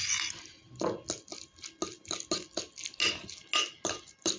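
Metal fork clicking and scraping against a ceramic bowl while stirring mayonnaise into chopped egg, a quick even run of taps about three a second.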